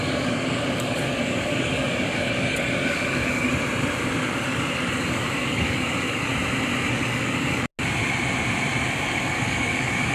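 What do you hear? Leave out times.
Steady car running noise heard from inside the cabin as the car rolls slowly along: engine and tyre noise with a low, even hum.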